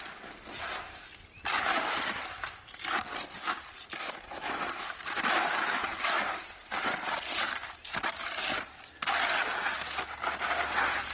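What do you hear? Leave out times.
Wet concrete mix with gravel in it being stirred by hand in a plastic five-gallon bucket.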